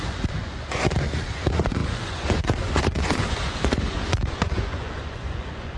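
Irregular sharp cracks and pops, several a second, over a steady low rumble, at a large blaze after an airstrike. Near the end the rumble cuts out and a rushing, wind-like noise takes over.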